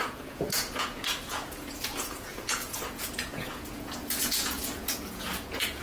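Boiled, sauce-coated shrimp being peeled by hand: shells cracking and squishing in irregular sharp, wet clicks.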